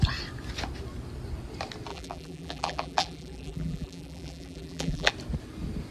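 Soil being scooped into a small plastic container: faint scattered rustles and light clicks.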